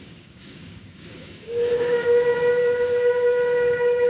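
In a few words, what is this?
steam whistle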